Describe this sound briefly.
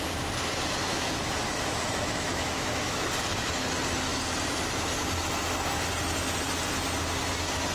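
School bus engine and road noise heard from inside the moving bus, a steady drone.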